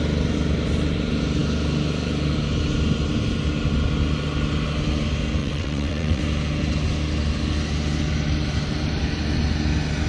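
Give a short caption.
Walk-behind reel greens mower running steadily as it cuts a putting green: a small engine's even hum with a haze of cutting and rolling noise above it.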